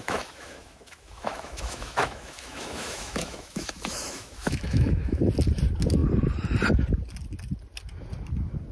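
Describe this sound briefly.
A hiker's footsteps on rocky, snow-dusted volcanic ground, as separate scuffs and knocks.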